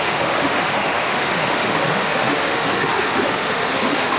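A stream running steadily over rocks, an even rush of water.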